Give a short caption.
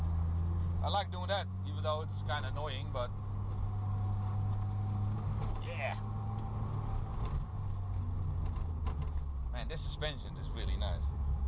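Peugeot 205 Dimma's turbocharged engine running under way, heard inside the cabin as a steady low drone.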